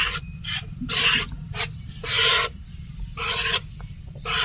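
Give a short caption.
A cow being milked by hand.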